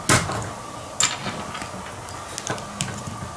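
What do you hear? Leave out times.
Plastic K'nex rods and connectors clicking and clattering as they are handled and snapped together by hand: scattered sharp clicks and short rattling runs of clicks, about a dozen spread through.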